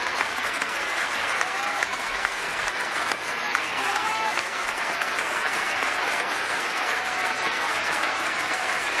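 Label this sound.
audience applause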